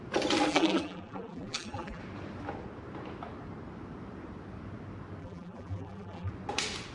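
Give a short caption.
Workshop handling sounds from measuring and marking a board on a miter saw stand, with no saw running.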